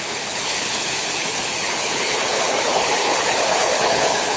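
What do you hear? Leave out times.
Passenger train hauled by a Siemens Vectron electric locomotive running past.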